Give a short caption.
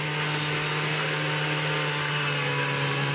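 Petrol two-stroke chainsaw cutting into a wooden barrel.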